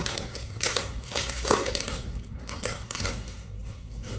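Foil wrapper of a Pokémon trading card booster pack crinkling as it is torn open by hand, thinning out after about three seconds.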